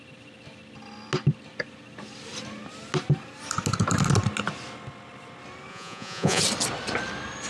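Computer keys clicking: a few single clicks, then a quick run of keystrokes about four seconds in, followed by a louder brief noisy burst about six and a half seconds in.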